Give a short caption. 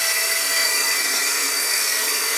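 Inland DB-100 band saw running with a water-cooled diamond blade grinding through a glass bottle: a steady hiss with a high whine.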